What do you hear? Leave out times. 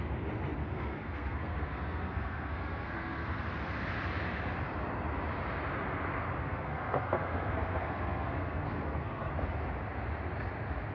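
Freight cars of a Canadian Pacific train rolling past (gondolas loaded with scrap, boxcars and autoracks): a steady, continuous rumble of steel wheels on the rails.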